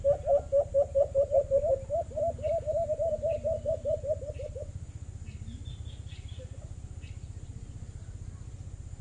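Caged alimokon decoy dove calling a fast run of short, slightly rising notes, about four or five a second, which stops about five seconds in. Small birds chirp faintly.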